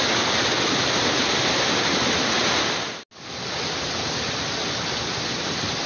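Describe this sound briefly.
Rushing water of river rapids by a waterfall: a steady, full rush of noise.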